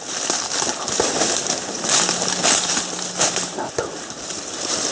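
Rustling and crackling of dry grass and stalks being pushed aside and stepped on while walking through undergrowth, with a faint low steady hum for about a second and a half in the middle.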